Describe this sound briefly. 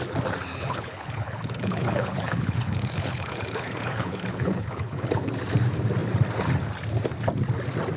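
Wind buffeting a small action-camera microphone and choppy water slapping a fishing kayak's hull, steady throughout, with a low hum underneath and scattered small knocks and splashes.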